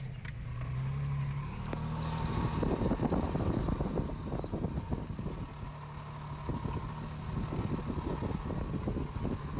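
Toyota FJ Cruiser's 4.0-litre V6 running steadily at low speed, with a dense, irregular rustling and crackling from about two seconds in as tall grass brushes against the side of the truck.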